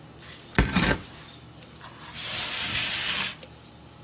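A single knock about a second in, then about a second of soft rustling hiss as crushed dried chili pepper is poured from a small mixer cup into a plastic bowl.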